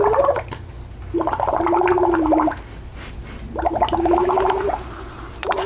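A toddler humming into her cup while blowing bubbles through the drink, a steady hummed note under a fast bubbling gurgle. It comes in bursts of about a second with short pauses between them.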